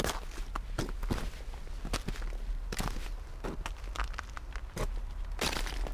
sonopoetic path - broken maple tree